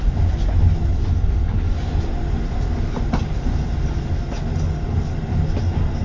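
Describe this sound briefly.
Electric commuter train running at reduced speed, heard from inside the driver's cab: a steady low rumble of wheels on rail, with a few sharp clicks and knocks from the track.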